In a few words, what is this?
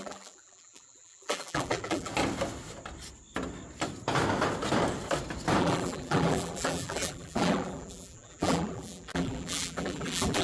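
knocking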